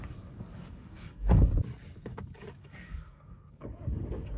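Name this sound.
car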